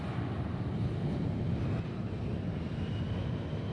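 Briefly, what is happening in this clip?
Boeing KC-135 Stratotanker's four CFM F108 turbofans at takeoff thrust through the takeoff roll and liftoff: a loud, steady jet rush with a high fan whine over it.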